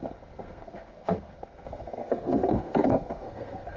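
The hood of a 1991 Arctic Cat Jag snowmobile being unlatched and lifted: one sharp click about a second in, then a quick cluster of clunks and rattles from the latches and the plastic hood.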